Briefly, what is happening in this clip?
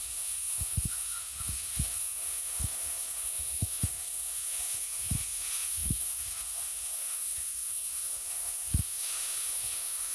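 Water trickling steadily in a garden pond.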